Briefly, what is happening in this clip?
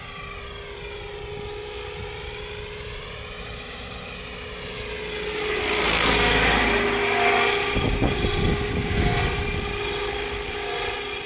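Radio-controlled scale MD 520 helicopter in flight: its rotor noise is mixed with a steady turbine-like whine played by an onboard Aerosound sound module. It grows louder.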